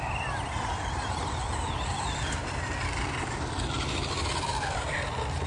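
Losi desert truck RC car driving on dirt, its electric motor whining up and down in pitch as it speeds up and slows, with a falling whine near the end as it slows. A steady low rumble runs underneath.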